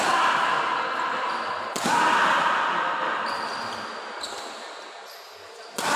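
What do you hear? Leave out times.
Badminton rally in a large echoing hall: about five sharp racket hits on the shuttlecock, each ringing out in the hall's echo, with voices of players and onlookers.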